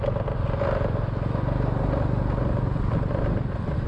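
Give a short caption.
Motorcycle engine running steadily while riding along a dirt road, with a constant low hum.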